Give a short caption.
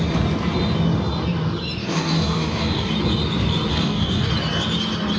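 Freight train of tank cars rolling past close by, steel wheels on rail with a steady rumble and high-pitched wheel squeal on the curve.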